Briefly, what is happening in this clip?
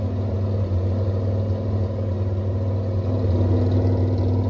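Euro NASCAR stock car's V8 engine running steadily with a deep, even rumble, warming up at its first start of the season.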